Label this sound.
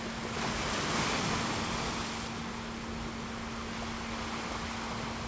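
ocean waves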